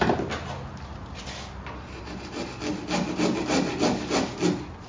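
A handsaw's teeth scraping back and forth across soft spruce, used like a rasp to straighten the bottom of a notch: short, even strokes about three a second from about halfway in. A brief knock near the start.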